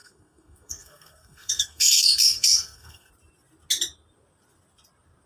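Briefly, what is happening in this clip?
Lovebirds giving short, high-pitched chirps.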